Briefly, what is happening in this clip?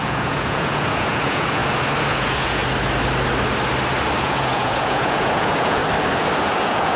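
Steady rush of road traffic and wind noise on the microphone while cycling on a snowy path.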